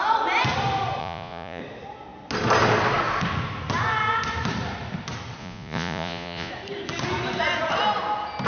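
Basketballs bouncing on a hardwood gym floor as players dribble, a string of irregular thuds ringing in the large hall, over voices and shouts from the kids around the court.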